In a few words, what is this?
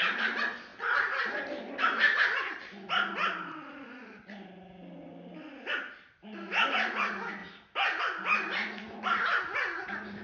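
dog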